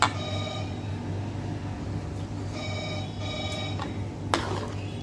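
A metal ladle stirring thick gravy in a large kadhai, knocking against the pan twice, once near the start and again near the end. The pan rings in clear bell-like tones after the knocks, over a steady low hum.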